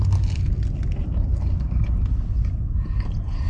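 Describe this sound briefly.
A man biting and chewing a toasted, buttered everything bagel, with small crunches, over a low steady hum.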